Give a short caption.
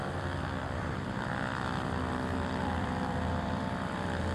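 Fuji FA-200-180 Aero Subaru's four-cylinder Lycoming engine and propeller running steadily at taxi power.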